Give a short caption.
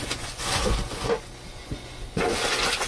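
Plastic packing material crinkling and rustling as a parcel is unwrapped by hand, in irregular bursts with a few sharp clicks.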